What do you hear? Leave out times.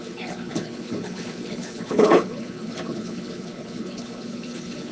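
Close-up eating sounds of a person chewing noodles: wet chewing and small smacks and clicks.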